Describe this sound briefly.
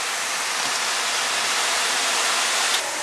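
Steady rushing hiss of the River Usk in flood.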